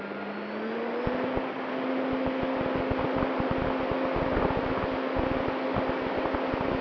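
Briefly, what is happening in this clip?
Onboard sound of an E-flite P-51 Mustang RC plane.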